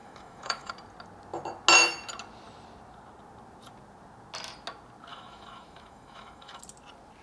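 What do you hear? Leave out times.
Scattered light metallic clicks and clinks from a CNC router's collet nut and wrench as the nut is loosened to release a 6 mm end mill from the spindle.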